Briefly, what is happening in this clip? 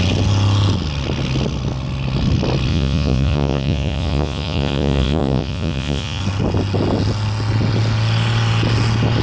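Leyland pulling tractor's engine running hard under load as it drags a weighted sledge.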